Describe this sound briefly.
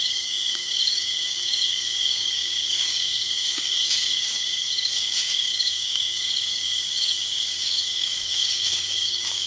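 Night insects chirring steadily in a high, even drone.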